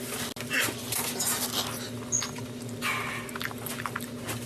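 A person biting and chewing a forkful of food, with small wet mouth clicks and a few short rustles over a steady low room hum.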